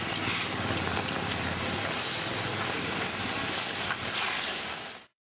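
Fire hose water jet spraying onto a charred building and debris: a steady hiss with a low engine hum underneath. It cuts off suddenly near the end.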